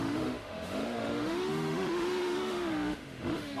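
Yamaha YZ450F four-stroke single-cylinder dirt bike engine heard through the helmet mic, revving up about half a second in and pulling steadily under throttle, then dipping briefly as the throttle comes off about three seconds in.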